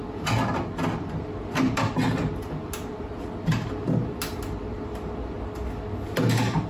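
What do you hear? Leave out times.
Parkside wire welder stitch-welding the sheet-steel sill of a car.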